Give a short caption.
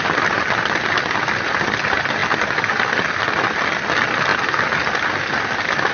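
Steady hiss of heavy rain, with motor vehicles passing on the wet road: a bus's engine and tyres on the water, and motorcycles.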